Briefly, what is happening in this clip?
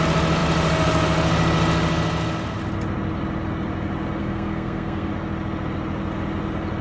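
Sonalika tractor's diesel engine running steadily close by.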